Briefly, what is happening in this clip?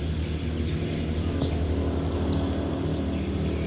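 Steady low hum of outdoor background.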